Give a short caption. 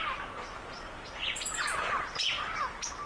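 Many birds chirping and calling at once in a morning chorus. Short, sharp chips come in quick succession throughout, over softer, repeated short whistled notes.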